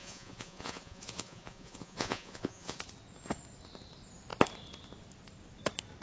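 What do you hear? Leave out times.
Wood campfire crackling.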